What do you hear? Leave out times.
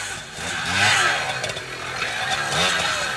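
Italjet 100 cc two-stroke trials motorcycle, its engine revving up and down in repeated quick blips.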